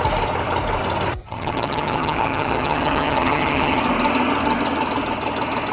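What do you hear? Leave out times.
Farm tractor's diesel engine running at low speed as it tows a caravan.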